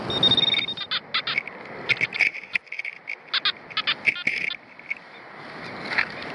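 Metal detector sounding its target tones: a short held high beep early on, then a string of quick, irregular high chirps as the coil passes over buried metal.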